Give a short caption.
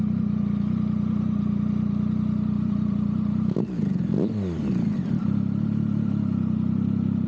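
Triumph Tiger 1050 Sport's inline-three engine, breathing through an SC-Project SC1-R muffler, idling steadily.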